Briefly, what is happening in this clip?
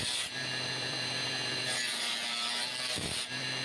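A homemade wood-turning machine rounding square wooden sticks into flag handles.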